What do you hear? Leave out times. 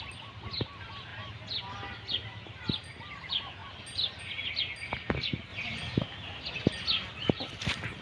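Footsteps through long grass, the loudest sounds, while a bird calls in a long series of short, falling chirps.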